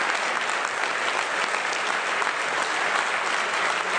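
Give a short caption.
A room audience applauding steadily: dense, continuous clapping with no let-up.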